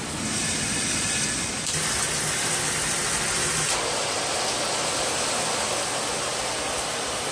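Water spraying from a 7-position handheld shower sprayer, a steady hiss of streaming water. There is a click about two seconds in, and the spray sound changes character at about two and again at about four seconds.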